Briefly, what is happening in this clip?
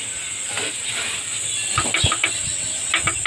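Light metallic clicks and taps from the rocker arms of a Nissan FE diesel engine being rocked by hand to feel the valve clearance.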